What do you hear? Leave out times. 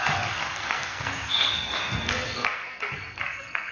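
A basketball bouncing on a hardwood gym floor, with sneaker squeaks, during a game in a large hall.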